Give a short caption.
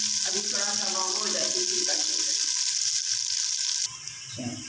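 Sliced onions and garlic sizzling steadily in hot oil in a pot.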